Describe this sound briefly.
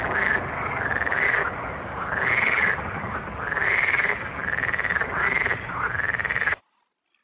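Frog croaking.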